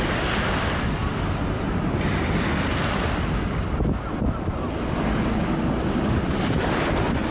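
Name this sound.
wind and water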